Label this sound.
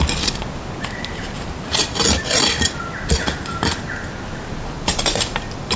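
sticks and leaf litter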